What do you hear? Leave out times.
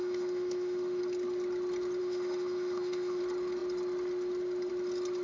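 A Roborovski dwarf hamster running in a plastic exercise wheel: light clicking and whirring from the turning wheel, under a steady hum held at one pitch.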